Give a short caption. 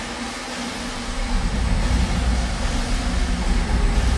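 Metal lathe running with its chuck spinning: a steady machine hum over a deep rumble.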